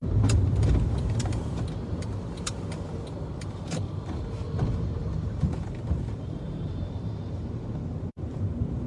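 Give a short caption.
Engine and road noise heard from inside a moving car, a steady low rumble.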